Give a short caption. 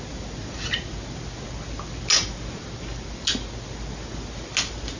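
Wet mouth clicks and lip smacks from tasting a hard lollipop.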